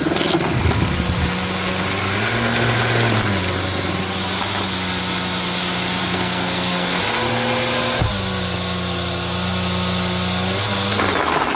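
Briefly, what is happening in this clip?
Bissell Helix upright vacuum running on carpet, its motor humming steadily while debris crackles and crunches up through the brush roll.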